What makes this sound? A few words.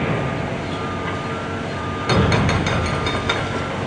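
construction machinery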